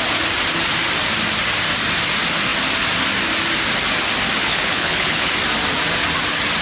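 Steady rushing of water sheeting down a multi-storey indoor waterfall wall.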